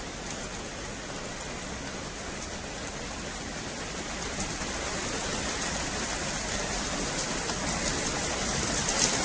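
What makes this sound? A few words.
rain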